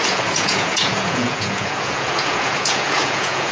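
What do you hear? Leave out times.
Light rain falling: a steady hiss of rain with a few sharper clicks of drops scattered through it.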